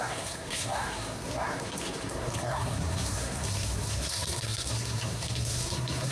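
Running water during a dog's bath, with dripping and splashing. A short, higher sound repeats about every three-quarters of a second through the first half.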